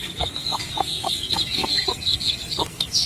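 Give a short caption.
Desi hen and her brood of chicks.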